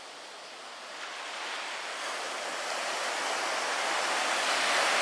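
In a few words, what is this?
ocean waves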